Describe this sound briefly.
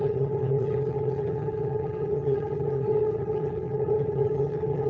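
BTS Skytrain electric train running at steady speed, heard from inside the car: a steady motor whine of several held pitches over a low hum.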